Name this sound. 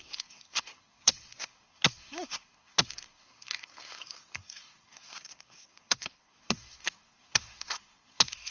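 digging tool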